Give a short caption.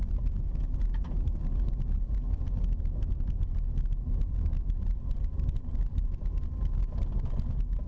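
Car driving along an unpaved dirt road, heard from inside the cabin: a steady low rumble of tyres and engine.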